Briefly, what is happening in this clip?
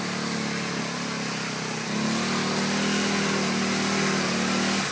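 ATV (quad) engine revving under load as the quad churns through deep mud.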